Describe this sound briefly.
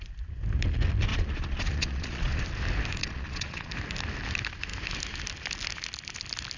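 Blizzard wind buffeting the microphone in a loud low rumble, with wind-driven snow pelting it in a dense crackle.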